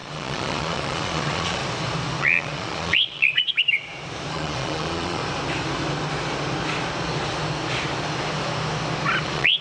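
Red-whiskered bulbul singing two short bursts of quick, rising whistled notes, one about three seconds in and one near the end, each with a single note just before it. A steady low background hum runs underneath.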